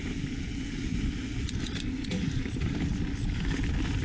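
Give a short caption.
Mountain bike riding down a rough dirt trail: wind rushing over the microphone, tyres running over dirt and rock, and scattered clicks and knocks as the bike rattles over bumps.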